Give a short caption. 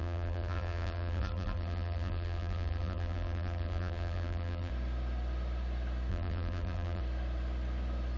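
Skid loader engine idling steadily, holding the chain-hung stone clamp, with a few light clicks over it.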